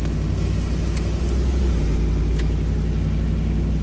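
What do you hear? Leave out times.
Ford SVT Lightning's supercharged 5.4-litre V8 heard from inside the cab while driving.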